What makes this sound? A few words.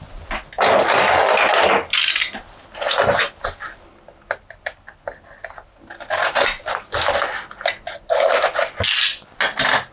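cardboard box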